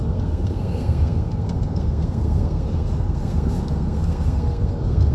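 Road and engine noise inside a moving vehicle's cabin: a steady low rumble.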